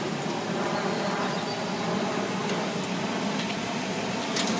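Nordco 6008 hi-lift truck's engine running at a steady low hum as the truck rolls to a stop, with a short click at the start and another near the end.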